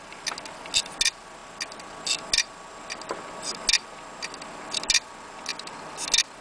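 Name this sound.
hard drive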